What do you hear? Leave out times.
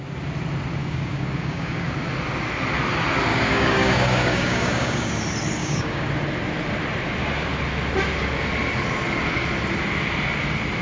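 Road traffic driving past.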